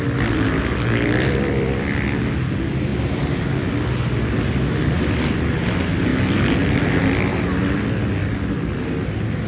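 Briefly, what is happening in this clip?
A steady stream of off-road race motorcycles passing one after another, many engines overlapping in a continuous loud din, with single bikes rising and falling in pitch as they accelerate past.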